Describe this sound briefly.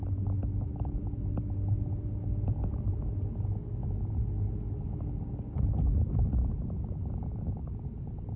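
Road noise heard from inside a moving car: a steady low rumble of engine and tyres, with a few short knocks and bumps in the later part.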